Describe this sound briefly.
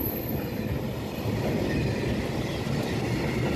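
Freight train of flat and covered wagons rolling slowly past behind an electric locomotive, with wheels clattering over the rail joints.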